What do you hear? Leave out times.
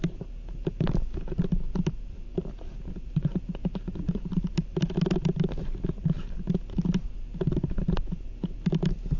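Low, indistinct muttering under the breath, with scattered clicks of a computer keyboard and mouse as numbers are typed in, over a steady low hum.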